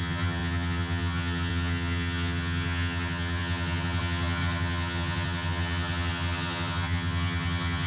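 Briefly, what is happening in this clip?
Royal Enfield Interceptor 650's parallel-twin engine starting at once and settling into a steady idle.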